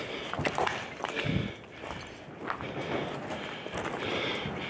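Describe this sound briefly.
Hurried footsteps over rubble and debris: an irregular run of crunches and knocks.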